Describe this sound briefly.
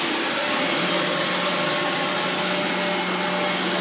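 575 W moving-head stage lights running in automatic mode: a steady whir of their cooling fans under a held low hum.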